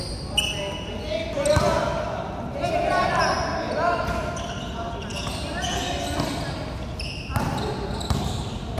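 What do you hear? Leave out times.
Basketball game in play: a basketball bouncing and thudding on a hard court floor, with players' voices calling out over it.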